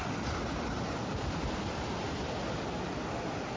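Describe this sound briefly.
Sea surf breaking and washing up the sand in a steady rush, with wind rumbling on the microphone.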